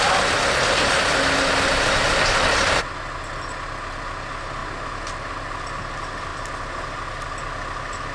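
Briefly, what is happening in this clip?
Heavy Scania trucks' diesel engines running.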